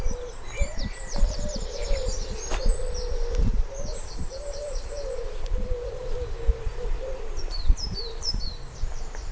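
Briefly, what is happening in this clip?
Small songbirds chirping and trilling on and off.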